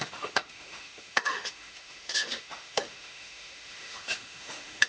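A stirring utensil scraping and knocking against a cooking pot as spiced chicken pieces are turned over, in irregular separate strokes, with a low sizzle underneath. The curry is being braised down (kosha) after a little water was added.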